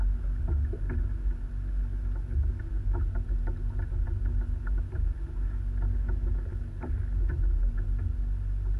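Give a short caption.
Water lapping against a kayak hull as a steady low rumble, with scattered light clicks and knocks.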